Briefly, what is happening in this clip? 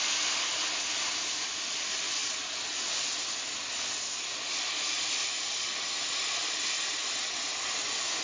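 Oxy-fuel cutting torch hissing steadily as its jet burns through thick steel plate.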